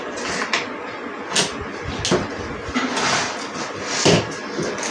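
Handling noises as solar panels and their cable are moved about: a few sharp knocks, the loudest a little past four seconds in, with a brief rustle around three seconds in.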